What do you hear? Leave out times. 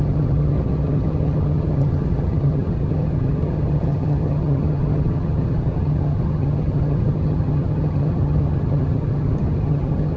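Airbus A320 jet engines at takeoff power, heard inside the cabin from a window seat over the wing: a steady, deep rush of engine and air noise as the airliner leaves the runway and climbs. The noise eases slowly in level as the climb goes on.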